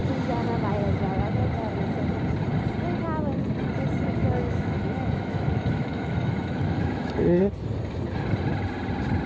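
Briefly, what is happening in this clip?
Motorcycle riding along at a steady pace, its engine and road noise mixed with wind rushing over the microphone.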